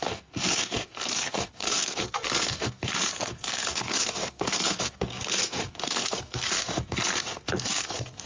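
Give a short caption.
Hands squeezing and pressing slime, a dense, fast run of tiny crackling clicks and pops.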